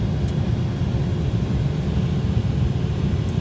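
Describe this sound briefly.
Cabin noise of an Embraer 190 climbing out after take-off: its GE CF34-10E turbofan engines running at climb power, heard from inside the cabin as a steady low rumble with faint steady hums above it.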